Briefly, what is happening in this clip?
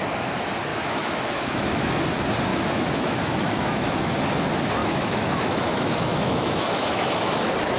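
Sea waves breaking and washing up over sand and rocks at the shoreline.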